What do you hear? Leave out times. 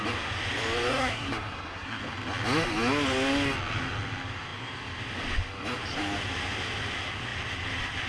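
Motocross dirt bike engine revving hard and shifting through the gears, its pitch climbing again and again as it pulls on each gear, heard up close from the bike.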